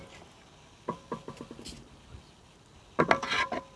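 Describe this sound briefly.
Steel ladle clinking and scraping in a metal cooking pot as curry is scooped out and served.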